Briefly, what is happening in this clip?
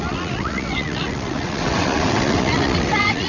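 Ocean surf breaking and washing in, with wind buffeting the microphone. High voices call out over it several times.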